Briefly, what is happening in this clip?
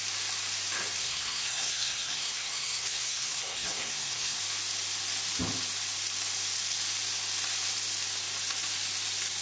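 Two thin steaks, oiled but laid in a dry, smoking-hot frying pan, searing with a loud, steady sizzle as the meat seals against the pan, with a few faint pops.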